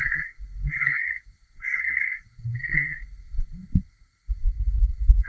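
A bird giving harsh calls: four in a row at about one a second, then another near the end. Faint low knocks and rumbles sound beneath them.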